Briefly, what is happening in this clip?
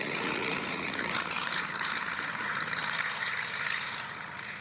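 Piper PA-25 Pawnee's piston engine and propeller running at takeoff power as the plane lifts off and climbs away.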